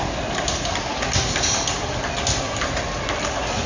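Table tennis balls tapping against a paddle and bouncing on the table, light sharp clicks several times a second at an uneven pace, over a steady low background rumble.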